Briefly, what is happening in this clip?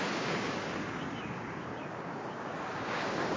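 Sea surf washing up a shingle beach, with wind on the microphone.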